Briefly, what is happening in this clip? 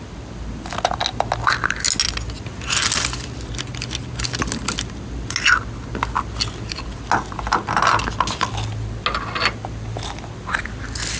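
Hands squeezing and working soft squishy stress toys, a pineapple-shaped squishy and a yellow mesh stress ball.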